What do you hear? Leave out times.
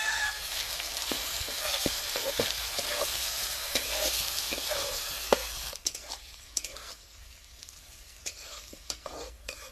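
Onions and spice paste sizzling in hot oil in a black iron kadai, with a metal spatula scraping and clicking against the pan as it is stirred.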